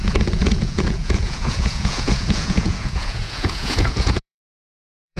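Mountain bike riding fast down a trail covered in dry leaves: wind buffeting the helmet-mounted camera's microphone, tyres crunching through the leaves, and the bike clattering over bumps in quick knocks. The sound drops out completely for about a second near the end, then returns.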